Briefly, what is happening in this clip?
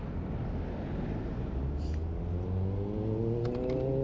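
Kaabo Wolf Warrior electric scooter under way, with steady wind and road rumble on the microphone.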